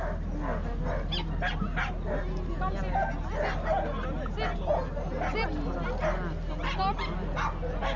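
A dog barking and yipping repeatedly in short calls, over crowd chatter and a steady low hum.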